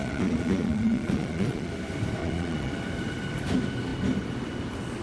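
Electric commuter train moving along a station platform: steady rumble of wheels on rail with a faint steady whine, and a sharp click about three and a half seconds in.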